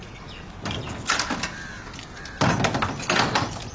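A series of sharp knocks and bangs: a few about a second in, then a louder, quick run of them from about two and a half seconds.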